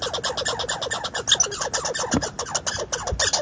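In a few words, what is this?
squirrel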